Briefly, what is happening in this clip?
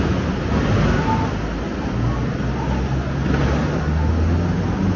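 Road traffic: vehicle engines running past with a steady low rumble and tyre noise.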